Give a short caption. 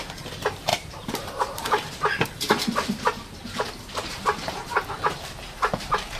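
Chickens clucking, over many short, sharp crackles and ticks from a wood fire catching in a brick stove.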